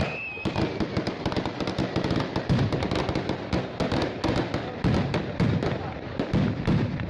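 Firecrackers going off in rapid, irregular bangs, several a second, some much louder than others.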